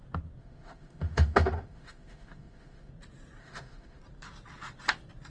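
A children's picture book being handled: a bump as it is set down on the table about one and a half seconds in, then its paper pages rustling and flicking as they are turned.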